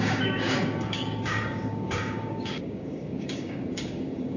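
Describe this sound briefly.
Blacksmith's hand hammer striking hot steel on an anvil while forging a spoon handle's curled tail.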